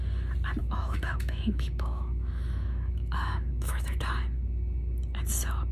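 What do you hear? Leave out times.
A woman whispering in unvoiced speech.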